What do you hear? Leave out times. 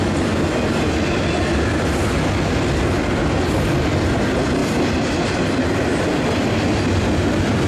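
Double-stack container cars of a freight train rolling past with a steady rumble and clatter of steel wheels on the rails.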